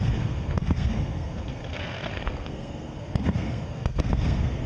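Fireworks display: aerial shells bursting with sharp reports, about five of them, the loudest near the end, over a steady low rumble of further bursts and their echoes.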